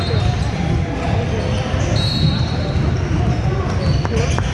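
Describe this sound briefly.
Basketball game sounds in a large echoing gym: a ball bouncing on the hardwood and players' feet on the court, with a few short high sneaker squeaks and distant shouting voices.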